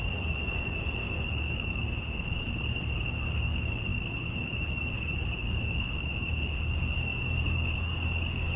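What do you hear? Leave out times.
Steady chorus of night insects, a continuous high shrill trill that does not break. A low hum sits underneath, and there are a few faint clicks.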